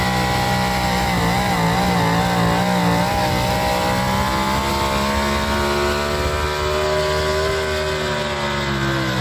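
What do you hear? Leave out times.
A pulling tractor's engine making a run.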